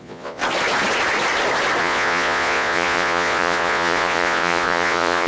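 Audience applauding loudly, many hands clapping at once, starting about half a second in.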